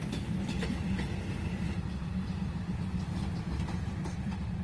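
Diesel railcar train of four or five cars running into a station platform. Its engines give a steady low rumble, and its wheels click over rail joints and points, mostly in the first two seconds and once more near the end.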